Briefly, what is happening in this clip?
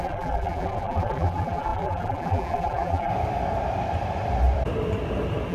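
Taipei metro train car running along an elevated line, heard from inside.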